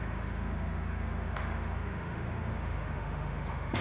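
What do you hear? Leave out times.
Kubota L39 backhoe's diesel engine running steadily as the backhoe works the thumb.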